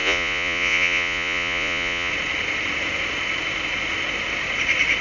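Steady hiss of a dashcam recording from inside a car that is stopped in traffic. A single click comes just after the start, and two short bursts of rapid ticking come about four seconds apart.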